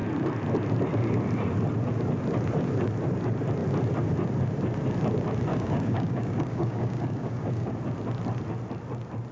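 Virginian Railway PA-class steam passenger locomotive running past at speed with its train: a steady, dense rumble of exhaust and rolling wheels that fades over the last couple of seconds.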